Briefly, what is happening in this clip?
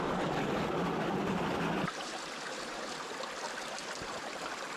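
Small rocky mountain stream running over stones.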